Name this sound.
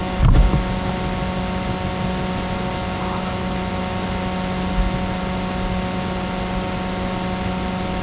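mains hum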